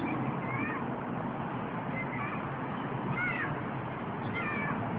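Four short arched animal calls, about a second apart, over steady background hiss.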